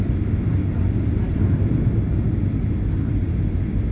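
Steady low rumble inside the cabin of a Boeing 737-800 taxiing: its CFM56-7B engines at taxi thrust and the airframe rolling along the taxiway.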